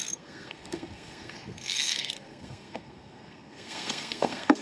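Fishing reel's mechanism ratcheting and whirring in short spells while a large flathead is played on the line: once at the start, again about two seconds in, and again from about four seconds on.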